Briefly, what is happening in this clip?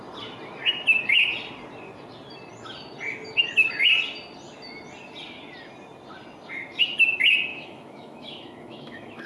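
Dawn chorus of songbirds.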